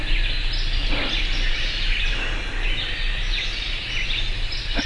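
Woodland chorus of many songbirds chirping and trilling at once, with a steady low hum underneath.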